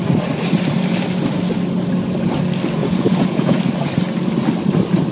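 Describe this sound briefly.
Water lapping and splashing irregularly against the hull of a Hobie Adventure Island sailing kayak under way, with wind on the microphone.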